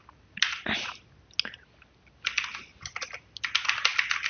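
Typing on a computer keyboard: a few scattered keystrokes, then a quick run of keystrokes from about halfway through.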